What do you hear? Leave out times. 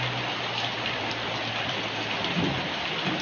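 Steady rain falling on a garden, an even hiss of drops on leaves and grass.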